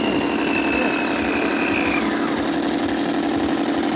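Radio-controlled model tugboat under way, its motor giving a steady buzzing hum with a high whine on top that drifts slightly and fades out about two seconds in.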